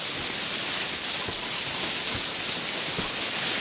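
A steady, high-pitched hiss that starts abruptly just after the beginning and holds at an even level.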